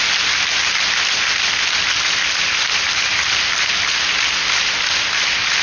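Concert audience applauding: a dense, steady patter of many hands clapping.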